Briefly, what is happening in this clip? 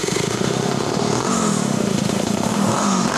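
Large Stihl two-stroke chainsaw cutting through a thick felled tree trunk.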